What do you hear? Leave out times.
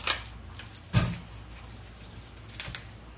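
Kitchen prep handling on a counter and wooden cutting board.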